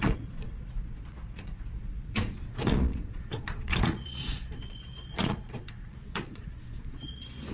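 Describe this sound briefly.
Plastic wire-harness connectors being worked loose and pulled off a gas fan heater's circuit board by hand: irregular sharp clicks and small knocks, with light rustling of the wires between them.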